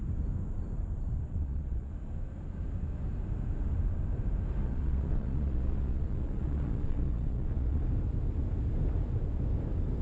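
Wind rushing over a roof-mounted camera's microphone as the car drives along, mixed with the car's road noise: a loud, steady low rumble.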